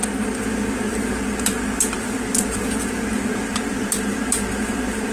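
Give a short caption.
Small screwdriver clicking and tapping against the hard plastic case of a car gear-selector module as its screws are worked loose.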